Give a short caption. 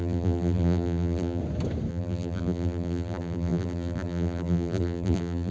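Car driving slowly on a dirt and gravel track, heard from inside the cabin: a steady low rumble of tyres and engine, with scattered small clicks and knocks from stones under the tyres.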